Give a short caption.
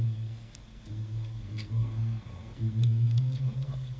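A man humming in low, held notes that step up and down in pitch.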